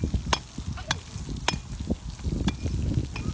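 Outdoor splash-pad ambience: an uneven low rumble of wind on the microphone, broken by several sharp clicks, with a few short chirps at the start.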